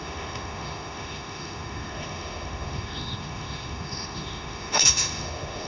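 A golf club striking a teed golf ball once, a single sharp crack about four and a half seconds in. Faint birdsong chirps underneath.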